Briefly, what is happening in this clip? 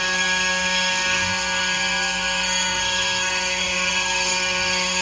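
Small electric motor driving a 3D-printed gear pump that pushes thick CHF11 hydraulic fluid to a small cylinder, running with a steady whine.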